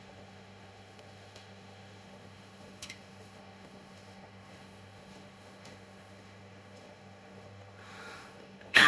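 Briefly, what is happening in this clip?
A steady low electrical hum.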